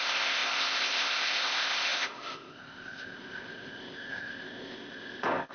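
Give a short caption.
Wire-feed welder striking an arc on steel to lay a tack weld.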